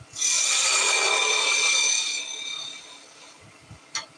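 Skew chisel shearing a small chamfer into a spinning tulipwood spindle on a wood lathe: a hissing cut that starts a moment in and fades out about two and a half seconds in. A single small click near the end.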